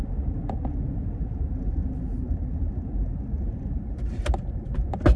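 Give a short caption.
Low road rumble and engine drone inside the cabin of a 2012 Toyota RAV4 on the move.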